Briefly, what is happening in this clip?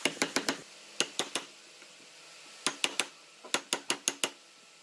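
Hammer blows on a wood chisel, chopping waste out of a clamped pine block between saw kerfs. The blows come in quick runs of sharp taps with short pauses between them, some with a slight metallic ring.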